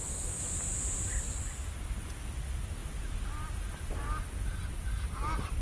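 A high, steady insect buzz that stops about one and a half seconds in, then a run of short honking calls from waterfowl, several in a row from about three and a half seconds in, over a low steady rumble.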